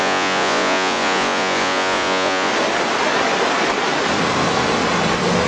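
Fast muddy floodwater rushing across a road: a steady, loud rush of water. About two-thirds of the way through, a low steady engine hum joins it as a truck drives through the flooded road.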